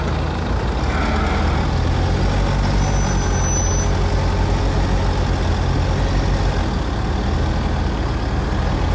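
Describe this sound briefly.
Hyundai Terracan's 2.9-litre four-cylinder diesel engine running at low revs as the SUV crawls up a steep dirt bank.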